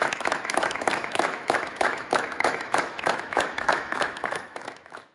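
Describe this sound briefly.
A small audience of children applauding, with many hands clapping at once.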